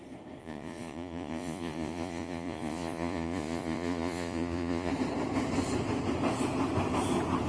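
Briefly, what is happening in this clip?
O-gauge model train, a Hogwarts Express steam locomotive and its cars, running on three-rail track: a steady rumble with rapid clickety-clack from the wheels over the rail joints.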